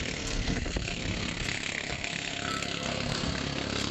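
Boat engine running steadily, with the hiss of wind and water around it.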